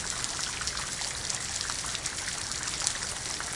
Thunder Storm And Rain (Outside Apt)
Recording a storm going on outside my apartment. Phone was sat in the window while recording with a screen in the way.
Weather, Rain, Lightning, Ambience, Thunder, Thunderstorm, Storm